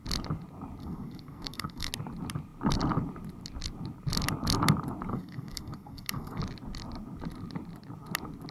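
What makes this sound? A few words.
water slapping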